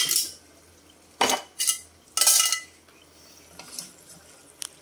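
Metal cookware and utensils clattering: a few sharp clanks and scrapes in the first three seconds, then a couple of faint ticks.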